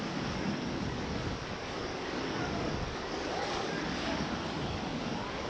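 Whitewater river rapids rushing and churning, a steady noise of fast-moving water.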